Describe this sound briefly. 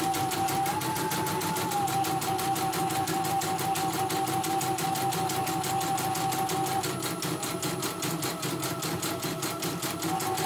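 CNY portable computerized embroidery machine stitching a design: a rapid, steady needle clatter over a motor whine that steps up and down in pitch several times.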